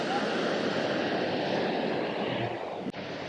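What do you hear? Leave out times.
Steady rush of wind and sea water, with wind buffeting the microphone.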